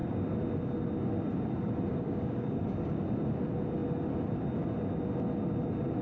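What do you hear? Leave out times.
Cabin noise inside an Airbus A320-214 on final approach with flaps down: a steady rumble of airflow and its CFM56-5B turbofan engines, heard beside the engine, with a steady mid-pitched hum running through it.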